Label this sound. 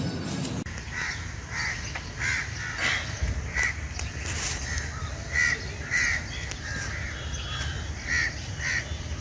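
bird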